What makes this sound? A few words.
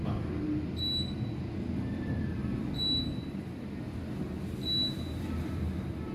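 elevator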